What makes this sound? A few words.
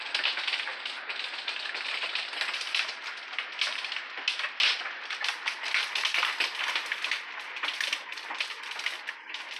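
hailstorm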